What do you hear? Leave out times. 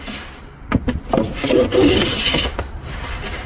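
No. 4 bench plane taking a fine shaving from the edge of a board, the sharpened iron scraping through the wood in two strokes.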